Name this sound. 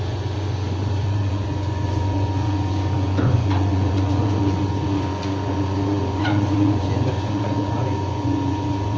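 fish bone separator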